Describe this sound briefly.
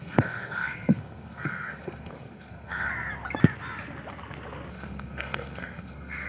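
Birds calling over and over in short, repeated calls, with a few sharp knocks from the boat.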